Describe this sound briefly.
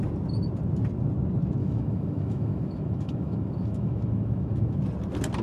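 Scania R450 truck's diesel engine and road noise heard inside the cab, with scattered light ticks.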